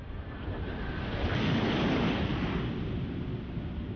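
Jet engine roar from four Blue Angels F/A-18 Super Hornets flying past in diamond formation. It swells to a peak about two seconds in and then eases off.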